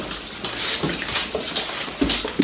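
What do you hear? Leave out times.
Puppies' paws and claws tapping and pattering faintly and irregularly on a wooden floor.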